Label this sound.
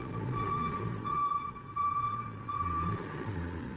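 backup alarm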